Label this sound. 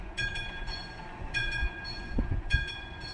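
crossing bell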